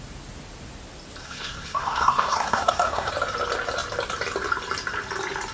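Milk poured from a carton into a glass, a steady splashing stream starting about one and a half seconds in, its pitch sliding lower as the glass fills.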